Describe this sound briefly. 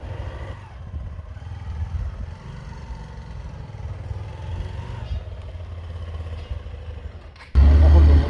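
Motorcycle engine as an adventure bike rides up and past, over a steady low rumble of wind on the microphone.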